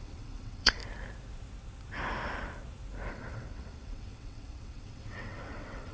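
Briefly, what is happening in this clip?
A few faint, slow breaths of a person drifting off to sleep.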